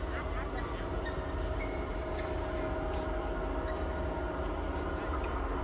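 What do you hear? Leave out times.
A deep rumbling drone from the arena sound system under crowd cheering and shouting.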